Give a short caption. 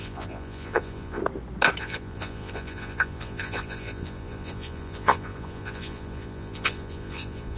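Wooden pestle pounding chilies and garlic in a metal mortar bowl.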